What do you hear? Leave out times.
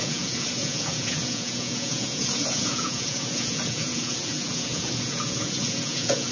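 Kitchen faucet running steadily into the sink as frozen cooked shrimp are rinsed under it to thaw.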